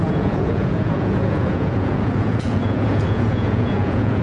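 Steady road and engine noise of a moving vehicle, heard from inside it.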